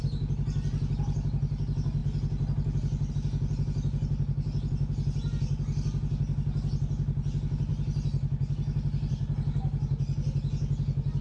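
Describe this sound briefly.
Honda CB500X's parallel-twin engine idling steadily.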